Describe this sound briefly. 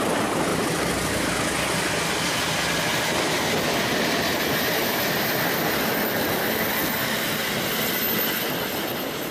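Toy CC 206 locomotive train set playing recorded train sounds as it runs.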